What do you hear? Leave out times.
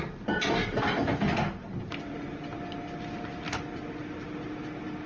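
Knocks and clatter of dishes being handled.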